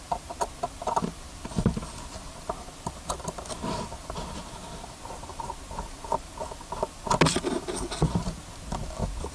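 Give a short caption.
Screwdriver working the case screws out of an Alcor exhaust gas temperature gauge: scattered small clicks, ticks and scrapes, with a few louder knocks.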